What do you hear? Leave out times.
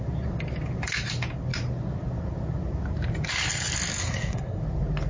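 Small diecast metal model cars being handled: scattered light clicks and taps as the toy cars are picked up, turned in the fingers and set down.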